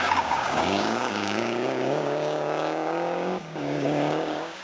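Peugeot 207 rally car's engine dropping in pitch as it turns through a corner, then accelerating hard away, its note climbing through the gears. A short break comes about three and a half seconds in for an upshift, the note climbs again, and the sound falls away sharply near the end.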